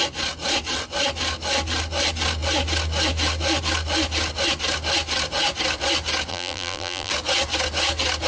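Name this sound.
bow saw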